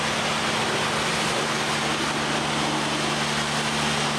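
Self-service car-wash pressure lance spraying water onto a vehicle: a loud, steady hiss of spray over the steady low hum of the pressure pump.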